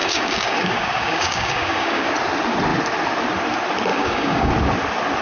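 A few light clicks of a steel spoon against an aluminium pressure cooker as salt is tipped into soaked lentils in water, over a steady background hiss. A brief low rumble comes about four and a half seconds in.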